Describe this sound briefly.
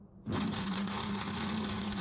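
MIG welding arc crackling in stop-start runs as weld is laid on the worn kingpin eye of a Citroën 2CV front suspension arm, to shrink the hole so the kingpin fits snugly.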